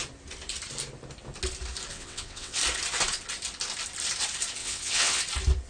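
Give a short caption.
Trading cards being handled with gloved hands.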